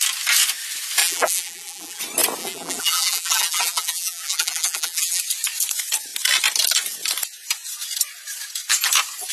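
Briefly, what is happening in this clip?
Bamboo poles being handled and fastened: irregular clattering, knocking and sharp clicks of bamboo striking bamboo.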